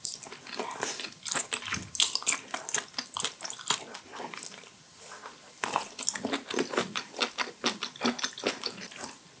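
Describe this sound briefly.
Close-miked mouth sounds of a person chewing blanched octopus: a continuous run of small clicks and smacks.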